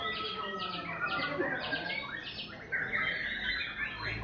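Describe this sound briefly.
Dense chorus of caged white-rumped shamas (murai batu) singing at once, fast varied phrases and harsh calls overlapping without pause.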